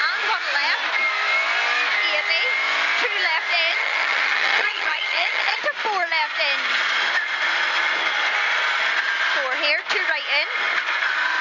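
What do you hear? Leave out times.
Rally car engine heard from inside the cockpit, revving up and dropping back over and over as the car accelerates, changes gear and brakes for corners, under a steady high whine.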